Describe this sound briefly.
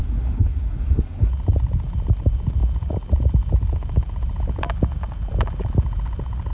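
Low rumbling handling noise from a hand-held phone's microphone.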